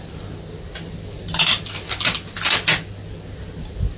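CD being pried off the centre hub of a plastic jewel case: a sharp plastic click about one and a half seconds in, then a few lighter clicks and rattles of the disc and case.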